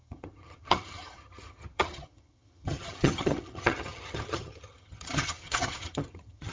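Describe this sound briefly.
Cardboard LEGO box being cut open with a folding knife and its flaps pried apart: irregular sharp clicks, scraping and rustling.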